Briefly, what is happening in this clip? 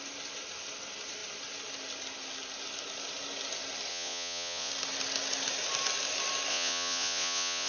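Model train, an EF81 locomotive hauling blue 14-series coaches, running past on sectional track.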